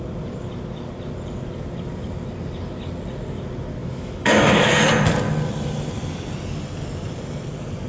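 A BMX bike and its rider come down hard onto concrete stairs. A loud crash about four and a half seconds in clatters away over about a second, with a sharp knock just after, over a steady hum.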